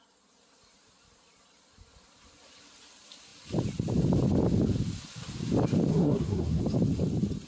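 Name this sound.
wind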